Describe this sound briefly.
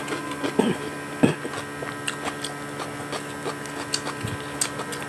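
Close-miked eating sounds: chewing, wet lip smacks and mouth clicks, irregular and continuous. A steady electrical hum runs underneath.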